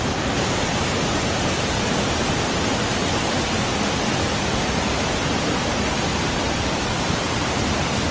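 Waterfall rushing: a steady, unbroken roar of falling water with no change in level.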